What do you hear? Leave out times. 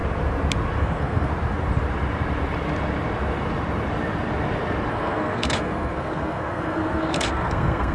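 Diesel-electric freight locomotive running light on its own, approaching.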